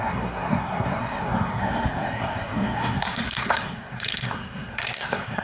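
Chrome combination wrenches clinking and rattling against one another and their rack as they are handled, in four short bursts of rapid metallic clicks over the second half, over a low steady hum.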